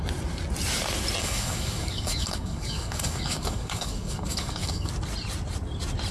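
Close handling noises: jacket sleeve fabric rubbing near the microphone and small clicks and scrapes from hands working on motorcycle engine parts, with one sharp click about three and a half seconds in. A low steady hum runs underneath.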